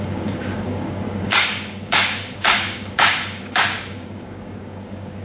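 Kitchen knife chopping through raw sweet potato onto a plastic cutting board: five sharp knocks about half a second apart, starting about one and a half seconds in.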